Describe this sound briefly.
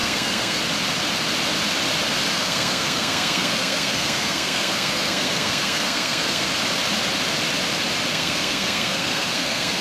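Water pouring over a concrete dam spillway and churning into the river below: a loud, steady rush of falling water.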